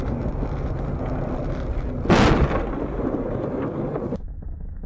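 Road and engine noise inside a car on a snowy road, broken a little over two seconds in by one loud sudden impact with a short rushing tail, as the car is engulfed in a cloud of snow. Near the end the sound cuts abruptly to thinner, quieter car noise.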